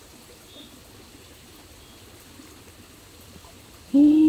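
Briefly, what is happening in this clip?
Two Pomeranian dogs quietly chewing and licking food from their bowls.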